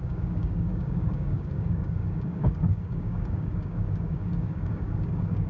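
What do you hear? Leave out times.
Car interior road noise while driving: a steady low rumble of engine and tyres heard inside the cabin.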